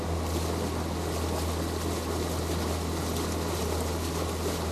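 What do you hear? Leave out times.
Motorboat engine running steadily under way, with wind and water noise over it.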